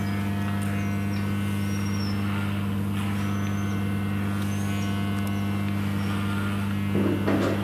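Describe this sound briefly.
Corded electric animal clippers running with a steady low hum, clipping fur from a dog's foreleg.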